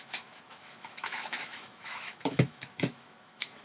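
Hands working a small cardboard card box and sliding out a card in a rigid plastic holder: scattered soft clicks and scrapes, with a longer sliding rustle about a second in and a few sharper clicks of plastic and cardboard later on.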